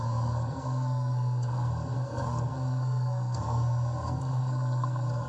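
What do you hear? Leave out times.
Charter fishing boat's engine running at low speed, a steady low drone that swells and eases a little.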